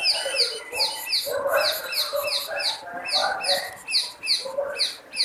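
A bird chirping, a steady run of short falling chirps about three a second, with softer lower-pitched calls between them.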